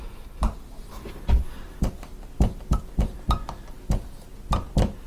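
Dry-erase marker writing on a whiteboard: a string of irregular taps as the tip strikes the board, some with a short squeak as it drags.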